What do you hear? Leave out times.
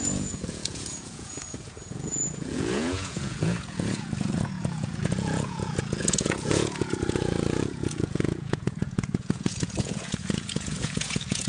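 Trials motorcycle engine running at low speed and revving up and down a few times, with rapid firing pulses throughout.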